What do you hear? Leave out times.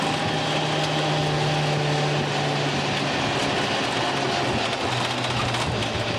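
Rally car's engine running at a steady pitch, heard from inside the cabin, over a constant hiss of tyres on loose gravel.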